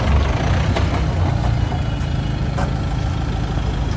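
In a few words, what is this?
SUV engine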